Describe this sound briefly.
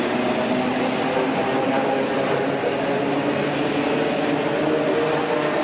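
EPL2T electric multiple unit rolling in with a rumble of running noise.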